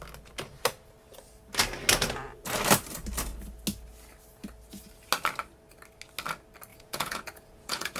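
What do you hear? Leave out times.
Clear plastic food-storage containers clattering as they are set into a dishwasher's wire rack: irregular light clicks and knocks, with a few louder clusters of knocks.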